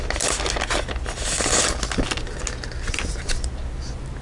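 Clear plastic sleeve crinkling and rustling as a small photo book is slid out of it, with a few sharp taps of handling. The rustle is loudest about one and a half seconds in.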